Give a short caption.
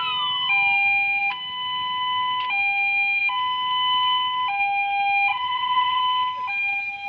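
Emergency vehicle sirens.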